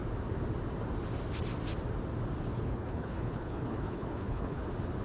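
Steady low outdoor rumble, with two short sharp ticks about one and a half seconds in.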